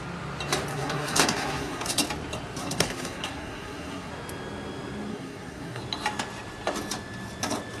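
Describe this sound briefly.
Metal clinking and knocking as a brass alcohol stove, steel wire pot-support rods and a fuel bottle are handled and packed into a stainless steel windscreen ring, in irregular clusters of sharp knocks.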